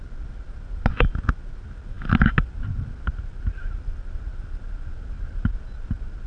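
A few sharp knocks and clunks aboard a small fishing boat, the loudest cluster about two seconds in, followed by scattered light clicks, over a faint steady hum.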